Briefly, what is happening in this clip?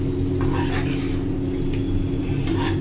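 Metal spatula scraping and knocking against a cooking pan as egg curry gravy is stirred, in scattered strokes, over a steady low hum.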